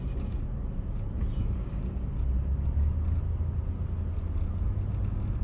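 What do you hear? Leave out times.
Steady low rumble of road and engine noise inside a car driving on a busy expressway, with a few faint clicks.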